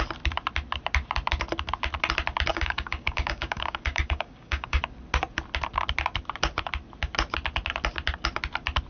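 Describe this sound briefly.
Typing on a modded Keychron K6 mechanical keyboard with stock Feker Matcha switches and Cherry-profile PBT doubleshot keycaps. Quick runs of keystrokes.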